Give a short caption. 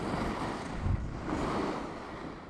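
Skis scraping and carving over groomed piste snow at speed, with wind rushing over the microphone.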